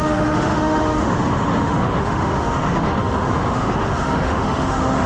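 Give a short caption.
BMW S1000RR inline-four engine cruising at highway speed, its note drifting slowly up and down with small throttle changes, under heavy, steady wind rush on the microphone.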